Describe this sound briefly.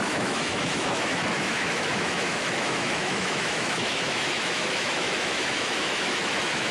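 A long string of firecrackers going off at close range, bangs so rapid that they merge into one dense, loud crackle.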